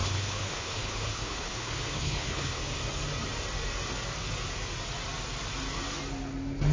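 Steady hiss of background noise with a faint low hum; about a second before the end it grows louder and a short low tone joins.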